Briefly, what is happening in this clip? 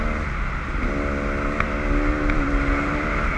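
Dirt bike engine running under way.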